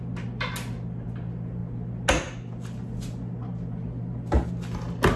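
Kitchen cabinet door opened and dishes knocked about as they are taken out: a handful of sharp knocks and clatters, the loudest about two seconds in and several more near the end, over a steady low hum.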